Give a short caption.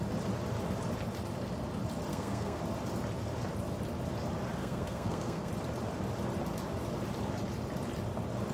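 Dried fish pieces frying in hot oil in a pan: a steady sizzle with scattered tiny pops.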